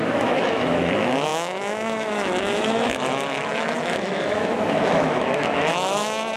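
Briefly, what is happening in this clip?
Rally cars racing at full throttle, their engines revving up and down through gear changes, with tyre squeal as they slide through the corners.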